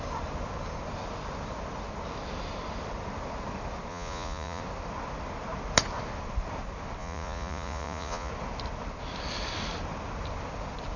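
Steady low wind rumble on the microphone, broken about halfway through by a single sharp click: a putter striking a golf ball on the green.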